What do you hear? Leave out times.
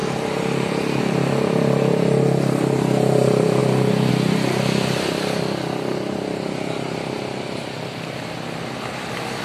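Motor vehicles passing close by, one after another.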